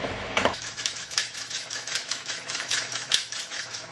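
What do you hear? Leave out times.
Hand-twisted spice grinder grinding over a cooking pot.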